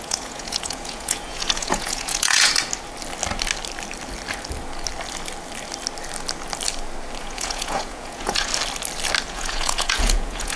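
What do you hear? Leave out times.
Hands squeezing and kneading yellow slime mixed with water beads: a steady run of wet squelches and crackling pops.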